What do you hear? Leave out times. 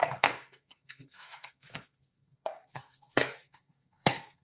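Irregular clicks, taps and crinkling as an Upper Deck The Cup hockey card tin is opened and the pack inside is handled and unwrapped: metal tin, cardboard and wrapper.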